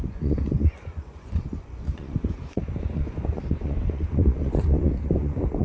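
Wind buffeting the camera microphone: an irregular low rumble that rises and falls in gusts.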